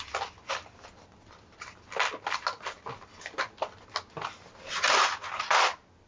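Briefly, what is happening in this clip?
Thin plastic blister tray crackling and clicking as small figure accessories are pried out of it, in several bursts of sharp crinkles.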